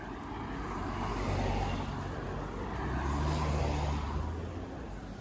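A motor vehicle driving past, its engine hum and road noise swelling to two peaks and then easing off.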